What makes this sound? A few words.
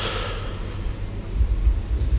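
breath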